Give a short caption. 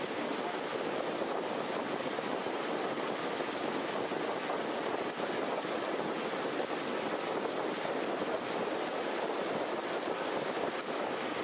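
A river longboat under way at steady speed: the motor's even hum mixed with water rushing past the hull and wind buffeting the microphone.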